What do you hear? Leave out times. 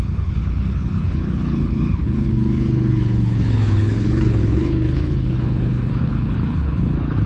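ATV engine running on a trail ride, its pitch rising and falling with the throttle.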